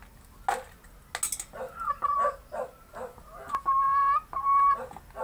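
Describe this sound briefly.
Hen clucking in a run of short calls.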